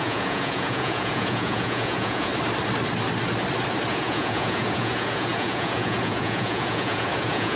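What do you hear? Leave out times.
Multi-head computerised embroidery machines (Dolphin) stitching saree fabric: a loud, steady, dense clatter of many needle heads running at once.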